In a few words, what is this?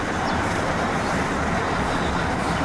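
garbage truck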